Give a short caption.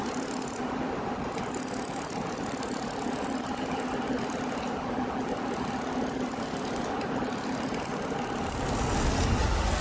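Laser welding machine running with a steady hum and a low drone.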